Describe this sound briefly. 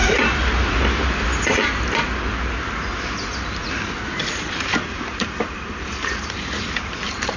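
Firewood burning in a clay village stove under a lidded kadai.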